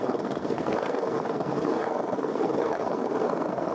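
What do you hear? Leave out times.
Skateboard wheels rolling on concrete, with board pops, clicks and landings.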